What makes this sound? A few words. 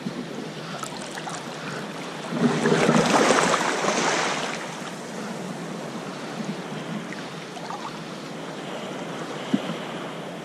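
ocean waves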